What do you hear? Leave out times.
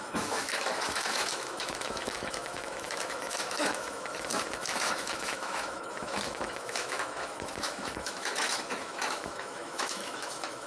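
Kitchen clatter of cooking prep: irregular clicks, taps and light scrapes of utensils and dishes, some in quick clusters, over a steady appliance hum.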